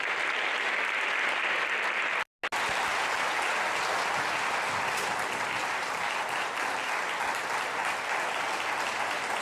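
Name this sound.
applause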